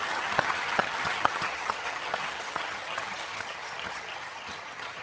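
Audience applauding, the clapping thinning out and dying away toward the end.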